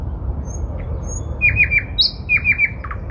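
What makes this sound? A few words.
nightingale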